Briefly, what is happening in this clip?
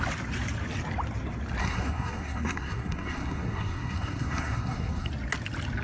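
Steady rush of churning dam tailwater washing against riprap rocks, heavy in low rumble.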